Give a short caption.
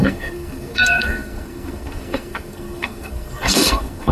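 Eating ramen with chopsticks and a spoon.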